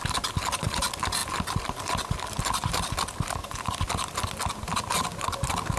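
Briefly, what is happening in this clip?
A stirring stick clicking and scraping against the walls of a thin plastic cup as liquid mold silicone is mixed.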